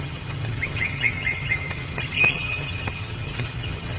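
A bird chirping: a quick run of about five short chirps, then one longer, higher note.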